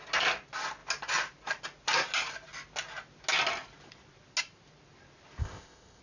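Scissors cutting through a thin plastic tray: a quick series of sharp crackling snips over about four seconds. A single low knock follows about a second later.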